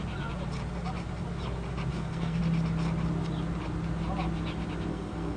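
Quick, irregular scratching strokes of a Pigma Micron felt-tip pen on paper as it fills in solid black shading, over a steady low hum.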